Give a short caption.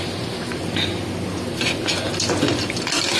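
Metal spoon clinking against a stainless steel pot of ice water and tofu: scattered light knocks.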